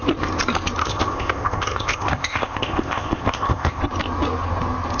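Close-miked chewing and sucking on chili-marinated shrimp: many small wet clicks and crackles, over a steady low hum.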